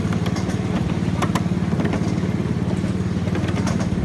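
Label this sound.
train horn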